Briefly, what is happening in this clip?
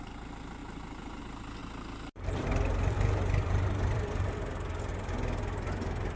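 Farm tractor's diesel engine running steadily, growing gradually louder as the tractor comes close.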